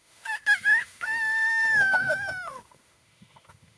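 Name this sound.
rooster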